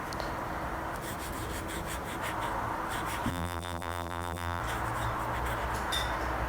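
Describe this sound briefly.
Marker pen rubbing on paper in small circles as a shape is coloured in, faint and continuous.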